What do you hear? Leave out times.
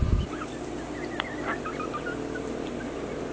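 A flock of chickens clucking, with many short chirping calls throughout.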